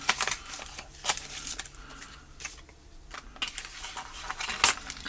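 Plastic parts bags crinkling and rustling as kit parts are handled, with scattered light clicks and taps; the sharpest tap comes near the end.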